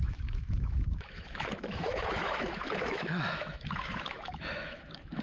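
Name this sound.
water splashing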